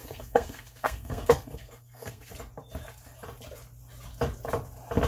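KitchenAid potato masher thumping down through potatoes in a stainless steel pot, about two strokes a second. The strokes go softer midway and come harder again near the end.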